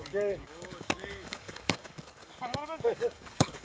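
A football being kicked back and forth in a passing drill: a few sharp, irregular thuds of boot on ball, with short shouted calls between them.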